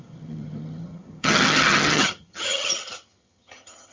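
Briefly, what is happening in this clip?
Benchtop drill press running.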